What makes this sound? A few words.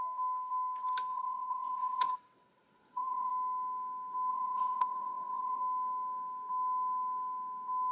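car engine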